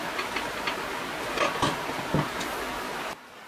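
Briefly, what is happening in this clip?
A small hand tool scraping and clicking against the metal bottom of a stainless steel pot.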